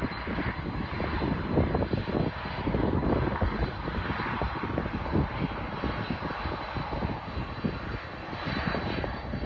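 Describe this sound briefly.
Boeing 767-300ER's twin jet engines running as the airliner rolls out after landing on a wet runway, a loud rumble that swells and ebbs.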